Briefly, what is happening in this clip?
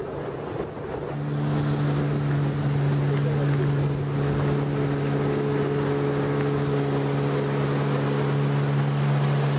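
Jet ski engine running at a steady cruising speed over a rushing hiss.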